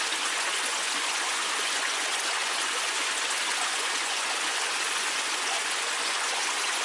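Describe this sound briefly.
Shallow river water rushing and splashing over rocks and small cascades, a steady, unchanging rush.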